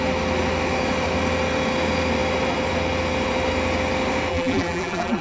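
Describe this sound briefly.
Turntable ladder fire truck's diesel engine running steadily to drive the ladder hydraulics, with a steady whine over a low drone.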